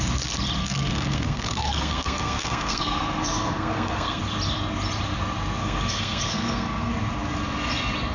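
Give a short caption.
Outdoor ambience.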